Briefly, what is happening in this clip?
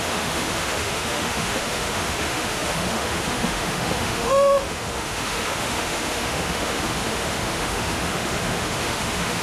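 Small waterfall pouring over boulders into a rocky stream pool: a steady rush of water.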